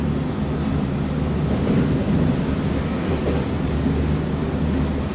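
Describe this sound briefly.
Running sound heard from inside a fourth-batch Tokyo Metro 9000-series subway car: a continuous wheel-and-rail rumble with a steady motor hum.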